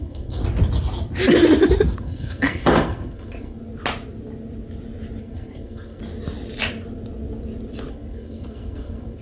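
Morkie puppy chewing on a plastic toy: scattered sharp clicks and crunches of teeth on plastic. A louder brief sound comes about one and a half seconds in, and single sharp clicks near four and seven seconds, over a steady low hum.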